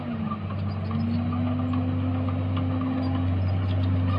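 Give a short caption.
Komatsu D61EX bulldozer's diesel engine running steadily under load.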